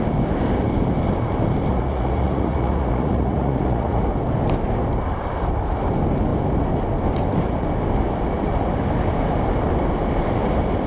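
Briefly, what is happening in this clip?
Steady loud rush of wind over a helmet-mounted camera's microphone, mixed with mountain bike tyres rolling over a dirt trail on a fast ride.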